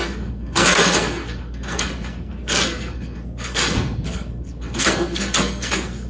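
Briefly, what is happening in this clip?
A run of knocks and scraping rubs of handling.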